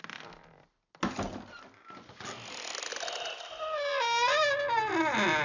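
A sudden knock about a second in, then an old wooden door creaking open on its hinges: a long, wavering creak that slides down in pitch near the end.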